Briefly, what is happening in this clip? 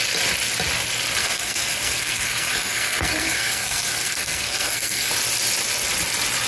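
Shrimp sizzling steadily as they brown in garlic butter in a frying pan, stirred with a wooden spatula. Short knocks of the spatula against the pan come now and then.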